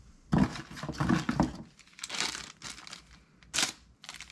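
Clear plastic bag crinkling and ripping in several short bursts as it is handled and sliced with a freshly opened lockback knife's blade.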